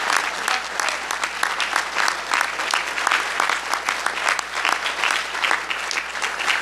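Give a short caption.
Large audience applauding: a steady wash of clapping.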